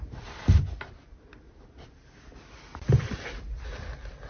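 Handling noise from velvet-lined jewellery organiser trays being lifted and moved by hand: a few soft low knocks with faint rustling and small clicks in between.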